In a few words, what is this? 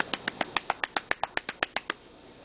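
dog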